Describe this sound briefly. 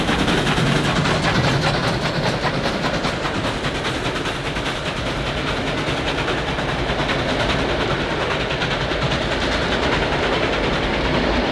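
Victorian Railways steam locomotives working hard up a steep 1 in 50 grade, with rapid, heavy exhaust chuffs. The carriage wheels clatter over the rail joints as the train passes.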